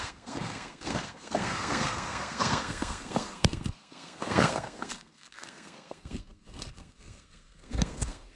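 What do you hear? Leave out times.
Irregular crunching and scraping of boots on snow-dusted ice.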